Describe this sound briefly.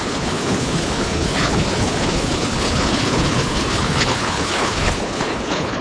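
Sea surf washing and breaking against rocks: a steady rushing noise, with wind buffeting the microphone.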